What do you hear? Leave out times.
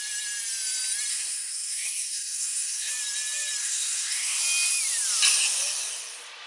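Handheld angle grinder grinding a steel plant stand.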